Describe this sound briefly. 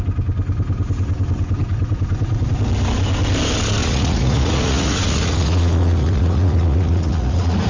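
ATV engines running: a nearby engine idles with a fast, even throb.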